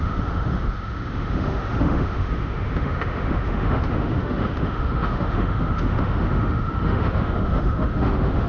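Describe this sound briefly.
Wind buffeting the microphone during a fast downhill ride.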